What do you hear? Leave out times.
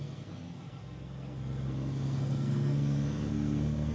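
Peterbilt 389 semi truck's diesel engine heard from inside the cab, pulling away and shifting up through the gears: about five pulls, each ending in a brief dip at a shift. The last two pulls are the loudest, with a high whistle rising and falling over them.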